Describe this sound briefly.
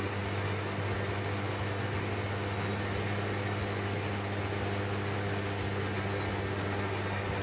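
Metal lathe running, turning a billet aluminium bar against the cutting tool.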